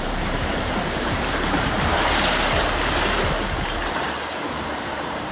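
Sea waves washing onto the shore, one wave swelling and breaking about two seconds in.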